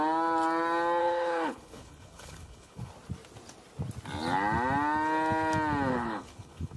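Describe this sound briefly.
Cattle mooing.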